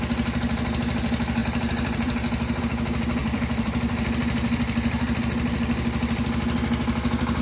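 A motor-driven machine running steadily, with a strong low hum and a fast, even pulsing beat like an engine at idle.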